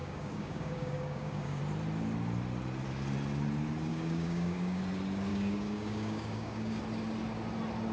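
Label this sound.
traffic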